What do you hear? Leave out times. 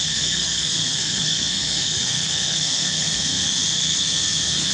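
A loud, steady hiss with a low hum underneath, unchanging throughout.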